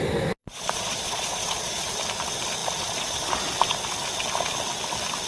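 Water boiling in a small camping pot on a gas canister stove. A steady burner hiss, then after a short break about half a second in, the bubbling and small pops of water at a rolling boil over the hiss of the flame.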